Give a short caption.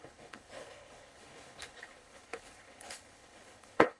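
Pencil scratching faintly on thick plastic card as it traces around a tape reel, with small taps and clicks from the reel and pencil.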